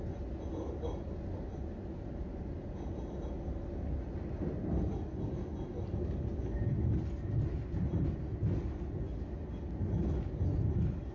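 ÖBB Railjet passenger train running at speed, a steady rumble of the moving carriage heard from inside. Louder irregular low bumps come and go through the middle.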